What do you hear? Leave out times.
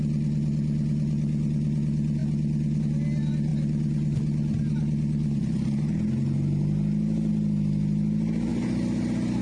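Fishing boat's engine running steadily.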